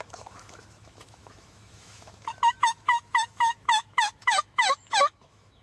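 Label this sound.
turkey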